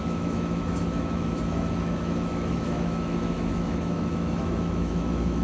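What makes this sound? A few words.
machine hum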